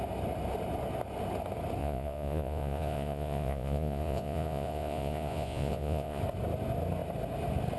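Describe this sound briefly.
ATV engine running steadily at trail-riding speed.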